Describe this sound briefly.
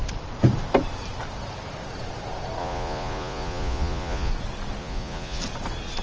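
Hands sifting and rummaging through loose potting soil, feeling for red potatoes.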